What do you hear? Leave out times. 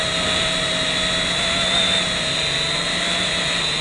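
FPV quadcopter's brushless motors and propellers whining steadily, heard from the camera mounted on the drone itself, the pitch wavering a little with throttle.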